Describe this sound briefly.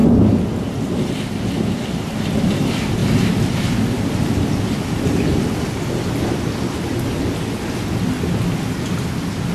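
Heavy rain falling steadily on pavement and puddles.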